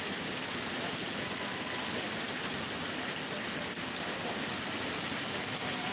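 Heavy rain pouring down, a steady hiss of drops hitting the wet road and pavement, with a motor vehicle driving through the water on the road.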